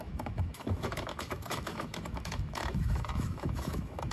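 Rapid, irregular hard-plastic clicks and knocks as a new center air-vent louver is pushed and worked into place in a Mitsubishi Lancer dashboard, its plastic parts rattling and snapping under the fingers.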